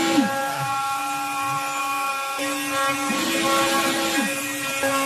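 StepCraft CNC router carving letters into plywood: the spindle runs with a steady high whine. Under it a lower motor tone jumps up in pitch and glides back down twice as the carving head moves.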